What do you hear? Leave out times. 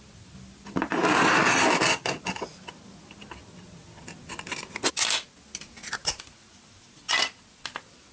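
A rusty old revolver handled on a workbench.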